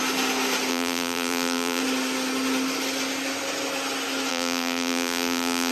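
Electric kitchen mixer grinder running steadily, a constant motor hum with a whirring hiss, as it grinds tomato and masala paste for a curry gravy.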